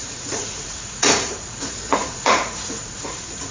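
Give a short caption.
Wooden spatula stirring and pressing thick rice-flour dough in a nonstick kadhai, with a few sharp knocks of the spatula against the pan.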